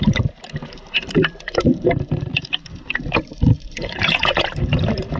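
Water noise picked up by a camera held underwater: gurgling with irregular clicks and knocks, and a brief rushing noise about four seconds in.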